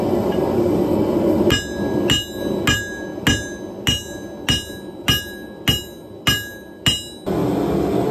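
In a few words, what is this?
hammer on anvil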